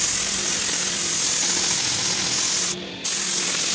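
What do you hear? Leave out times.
Gravity-feed compressed-air paint spray gun spraying a thick coat at high pressure.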